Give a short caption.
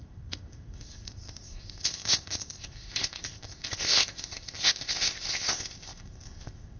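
Baseball card pack wrapper being torn open and crinkled by hand, in three spells of crackly rustling with quieter pauses between.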